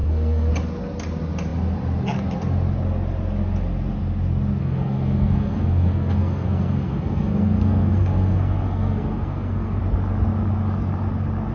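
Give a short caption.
Town street ambience: a steady low rumble.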